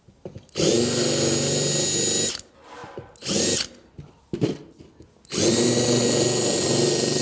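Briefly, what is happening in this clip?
Cordless drill boring a screw hole through a wooden horseshoe.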